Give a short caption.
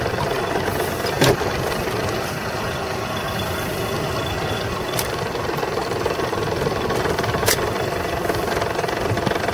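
Boat motor running steadily at low speed, a constant mechanical hum, with a few sharp clicks or knocks now and then.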